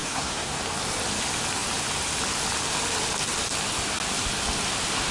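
Onion bonda batter deep-frying in hot oil in a kadai: a steady sizzling hiss of bubbling oil.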